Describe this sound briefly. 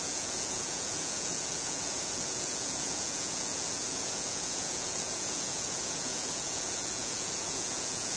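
Waterfall swollen after floods: a loud, steady rush of water pouring over rock into a pool.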